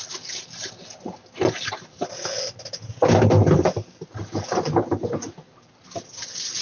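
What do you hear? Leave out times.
Packaging rustling and crinkling as a wax warmer is unwrapped.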